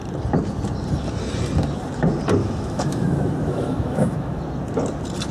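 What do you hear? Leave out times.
Scattered light clicks and knocks, about seven in all, as the Toyota MR2 Spyder's rear engine lid is unlatched and lifted open on its gas strut, over a steady faint background hiss.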